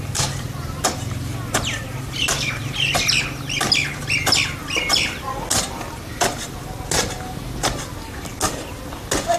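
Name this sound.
hoe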